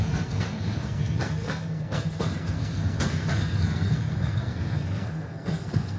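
KTM tram running along the line, heard from inside the car: a steady low rumble from the running gear with irregular knocks and clatter as the wheels pass over the track.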